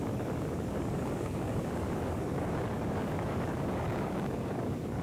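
Rough sea surf breaking and washing up a sandy beach, with wind buffeting the microphone: a loud, steady rush.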